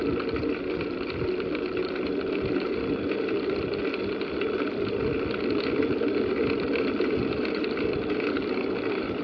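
Steady riding noise from a bicycle climbing a paved road, picked up through a handlebar-mounted camera: tyre and drivetrain rumble with a constant hum, at an even level throughout.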